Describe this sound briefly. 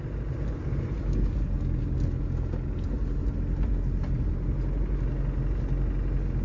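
Land Rover engine and drivetrain heard from inside the cabin, crawling in low-range gearing over soft marsh ground: a low steady rumble.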